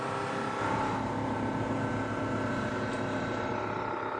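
Outboard motor running steadily at speed on a deck boat underway, heard from beside the motor at the stern, under a dense rush of wake water and wind.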